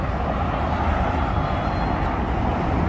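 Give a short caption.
Street traffic: passing cars and the tyre noise of the road.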